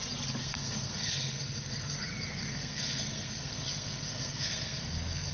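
A steady low motor hum with a high chirp repeating several times a second, and a few short falling squeaks scattered through it.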